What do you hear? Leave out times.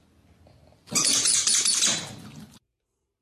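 Two corgis play-fighting on a tile floor, making two harsh, noisy bursts of sound.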